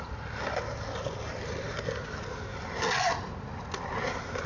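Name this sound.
skateboard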